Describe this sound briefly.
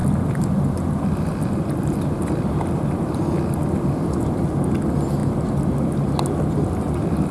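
Cats eating canned wet food from plastic trays.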